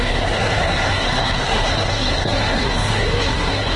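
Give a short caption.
A skid steer's diesel engine runs steadily while it takes the weight of a lift axle hung on chains under a truck frame.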